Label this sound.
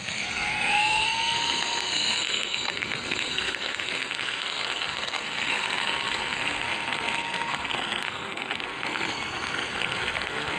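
model airplane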